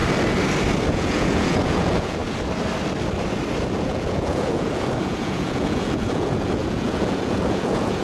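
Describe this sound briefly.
Steady wind rushing over the microphone of a handheld camera on a moving motorcycle, with engine and road noise underneath.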